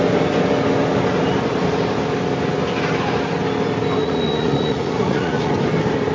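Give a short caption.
Star Ferry's engine running with a steady drone of several held pitches over a rushing noise of water and wind on the deck.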